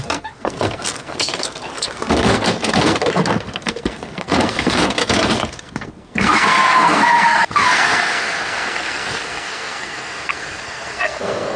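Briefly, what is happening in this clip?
Camping gear and a metal storage box being loaded into an SUV's trunk, with irregular knocking and clattering.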